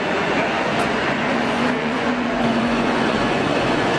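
Sany SPC400 truck crane's diesel engine running steadily, heard as a loud even rush of noise with a faint steady hum under it.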